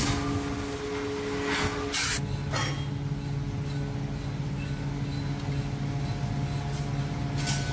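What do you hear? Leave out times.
Electric-motor-driven metalworking machines running.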